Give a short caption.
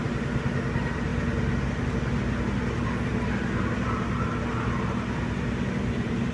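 Steady low hum of running machinery, with several held low tones and an even level throughout.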